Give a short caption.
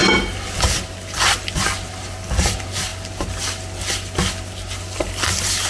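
Batter-coated chicken being dredged in flour in a metal baking tray by gloved hands: soft scuffs and rustles of flour being pressed and tossed.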